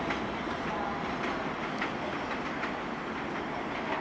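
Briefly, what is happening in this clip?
New York City subway trains on an elevated line.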